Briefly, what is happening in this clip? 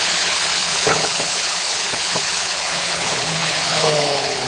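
Electric power tool running while it cuts and shapes wood, a steady loud whine whose pitch wavers as the load changes.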